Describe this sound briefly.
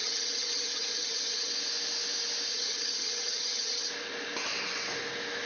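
High-speed router motors of a CSR-700 automatic stair trencher running with a steady whine as they rout trenches into a wooden stair stringer.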